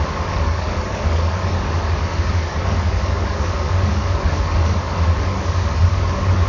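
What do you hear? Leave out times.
Interior running noise of a Siemens-Duewag U2 light rail car under way.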